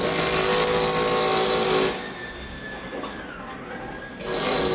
Soundscapes > Urban
Street ambience with a jackhammer from a construction site across the street. Urban outdoor work noise, steady and loud. Recorded from inside an apartment with an open window, facing a construction site across the street. No traffic or voices audible. Recorded from my place with a smartphone microphone (Samsung Galaxy S22).